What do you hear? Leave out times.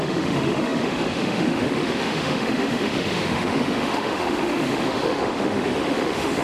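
Covered grain hopper cars of a freight train rolling past close by: a steady, loud rumble and clatter of steel wheels on the rails.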